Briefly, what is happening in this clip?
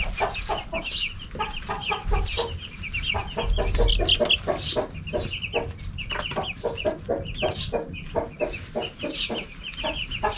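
A brood of 10-day-old broiler chicks peeping without pause: many short, high chirps overlapping.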